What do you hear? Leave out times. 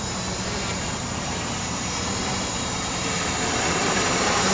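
Witespy quadcopter's electric motors and propellers whining in flight, the pitch wavering up and down as the motors speed up and slow down to hold it steady in gusty wind.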